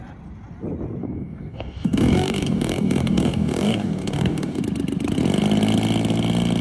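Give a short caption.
Engine of a large-scale RC aerobatic airplane running on the runway.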